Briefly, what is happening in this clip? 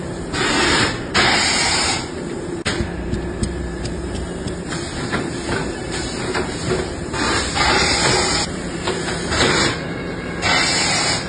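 Tyre retreading machine running with a steady hum, broken by about ten short hissing bursts scattered through the stretch.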